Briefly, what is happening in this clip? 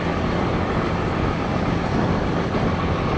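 Motorbike engine running at a steady road speed under rushing wind and road noise.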